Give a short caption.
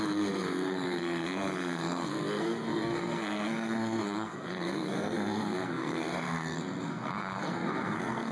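Several motocross dirt bikes racing round a dirt track, among them a 2013 Suzuki RM-Z250 four-stroke. Engine pitch rises and falls repeatedly as the riders open the throttle, shift and back off, with several engines overlapping.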